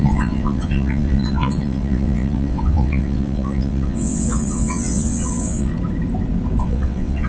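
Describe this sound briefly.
Water splashing and trickling on a flooded railway track as a container freight train moves slowly through it, over a steady low rumble with scattered small clicks.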